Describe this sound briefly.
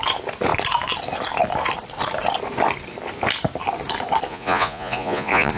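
Close-miked chewing of teeth-shaped gummy candies: continuous wet chewing with many quick, irregular mouth clicks and smacks.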